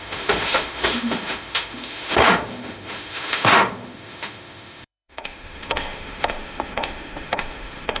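Rustling and handling noises with two loud thumps, about two and a half and three and a half seconds in. After a cut, a run of light clicks like footsteps on pavement.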